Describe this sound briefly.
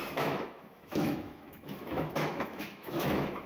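Hollow plastic clunks, knocks and scraping of a child's Spider-Man Power Wheels ride-on quad being hauled and tipped out through a storage unit doorway, its plastic wheels dragging on a concrete floor.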